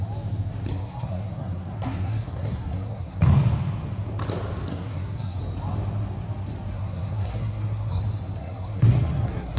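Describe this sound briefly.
Futsal ball being kicked and bouncing on the court.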